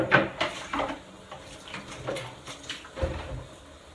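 Kitchenware knocking and clinking at a sink: a quick run of sharp knocks in the first second or so, a few scattered ones after, and a dull thump about three seconds in.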